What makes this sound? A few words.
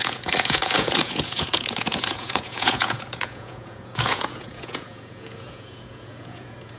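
foil wrapper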